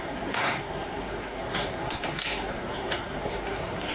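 Eggs being cracked open for a muffin batter: a sharp tap about half a second in, a second tap about two and a half seconds in, and a third near the end.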